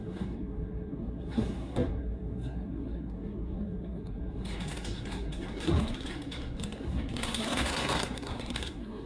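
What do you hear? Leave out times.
Scattered light clicks, taps and rustles of hands placing olive slices onto a pizza in a foil-lined pan, with a few louder knocks, over a steady low hum.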